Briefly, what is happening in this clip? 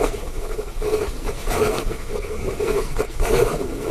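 Steel medium nib of a Pelikan M205 fountain pen writing fast looping cursive on lined notebook paper: a faint, irregular run of nib-on-paper strokes. It writes smoothly with a very wet line, with none of the scratching it gives on upstrokes.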